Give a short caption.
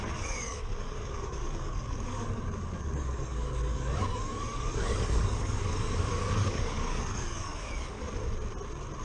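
Traxxas Slash RC truck running on 4S power, heard from on board: the motor and gear whine rises and falls in pitch again and again with the throttle, over a steady low rumble of tyres and wind on the microphone.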